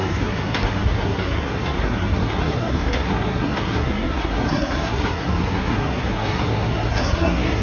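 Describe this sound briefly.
A New York City subway train approaching and pulling into an elevated station.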